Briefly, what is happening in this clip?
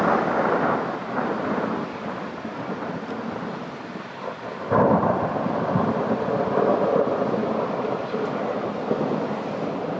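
Thunder rolling during a thunderstorm.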